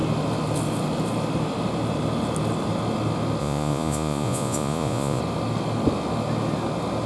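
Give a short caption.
Steady low mechanical hum of machinery running without change.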